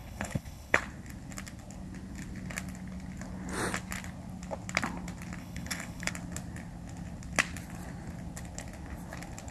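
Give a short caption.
Wood campfire burning.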